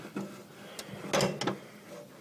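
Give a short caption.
Scattered clicks and knocks from a homemade double-pulley belt clutch as the clutch pedal is worked, its linkage and idler pulley moving.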